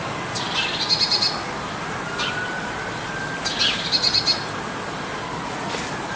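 A small songbird singing twice, about three seconds apart. Each phrase is a sharp high note falling into a short, rapid trill.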